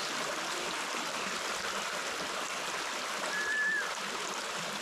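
Small mountain stream, the East Fork of the Jemez River, running with a steady babble of water; a short high whistle sounds about three and a half seconds in.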